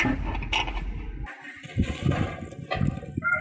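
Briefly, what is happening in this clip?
Metal wire grill basket clinking and rattling in sharp knocks as it is clamped shut.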